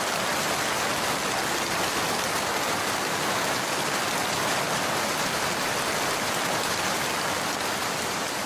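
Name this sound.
rain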